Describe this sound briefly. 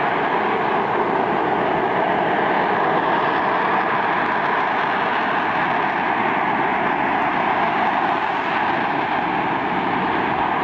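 USMC AV-8B Harrier II jump jet hovering: its Pegasus turbofan runs loud and steady as a continuous jet roar.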